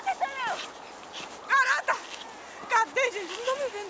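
A child's high-pitched squeals and cries without words, in several short bursts while tugging at something half-buried in snow.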